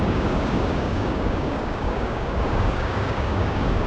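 Heavy surf breaking and washing over a rocky shoreline, a steady loud rush of whitewater, with wind buffeting the microphone.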